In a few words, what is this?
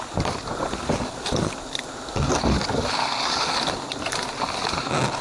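leaves rustling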